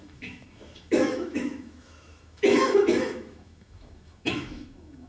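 A person coughing: about five short, sudden coughs, the loudest about two and a half seconds in.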